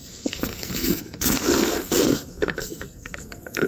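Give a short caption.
Close rustling and crinkling handling noise, with irregular small knocks and clicks coming in uneven clusters.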